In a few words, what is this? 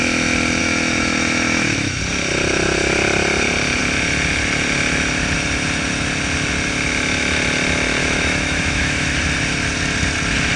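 motorcycle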